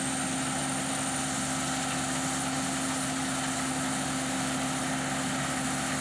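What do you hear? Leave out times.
Sakpattana KM-AMT tracked corn combine harvester running steadily while harvesting standing corn.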